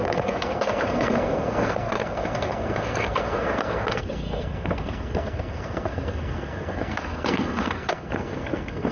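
Skateboard wheels rolling on smooth concrete, with several sharp clacks of boards popping and landing. The loudest clack comes a little before the end.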